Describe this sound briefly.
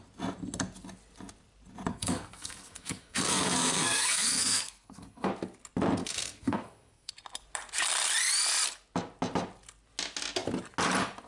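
Cordless drill/driver backing out screws from a hammer drill's metal housing plate: two short runs of the motor.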